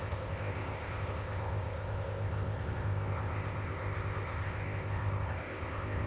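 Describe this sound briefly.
Shantui DH17C2 bulldozer's diesel engine working under load as it pushes mud and soil.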